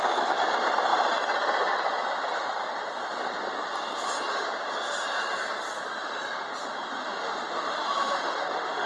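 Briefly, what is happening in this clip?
Intermodal freight train's double-stack well cars and trailer flatcars rolling past: a steady, loud noise of steel wheels on rail, with a few sharp clicks scattered through it.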